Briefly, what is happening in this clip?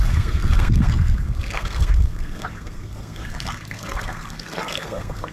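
Lake water lapping and splashing in the shallows, with wind buffeting the microphone in uneven low rumbles.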